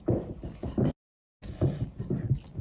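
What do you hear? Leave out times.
Metal spoon stirring thick cornflour-and-water slime (oobleck) in a bowl, with irregular knocks and scrapes of the spoon against the bowl.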